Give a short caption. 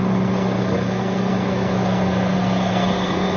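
Ford Mondeo engine running while the front wheels are steered, with the failed power steering pump in the sound.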